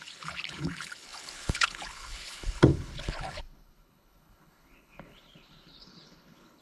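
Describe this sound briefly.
Canoe paddling in light rain: irregular splashes, drips and patter of water around the canoe.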